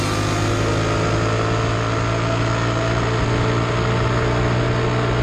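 Mini bike engine running steadily at cruising speed, its pitch held level, with a rush of wind over the bike.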